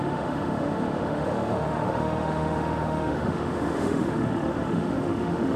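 Minerva GTR 150 automatic scooter running at a steady riding speed, engine drone mixed with road noise, getting slightly louder near the end.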